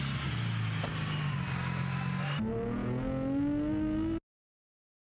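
Supercharged Infiniti G35 coupe's V6 engine running loud and steady for a few seconds, then after a cut the engine pulling hard from inside the cabin, its pitch climbing as it accelerates. The sound stops dead about a second before the end.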